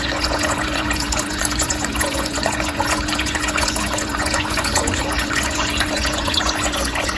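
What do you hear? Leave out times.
Garden fountain's thin stream of water falling onto a rock and splashing steadily into its basin, with a faint steady hum underneath.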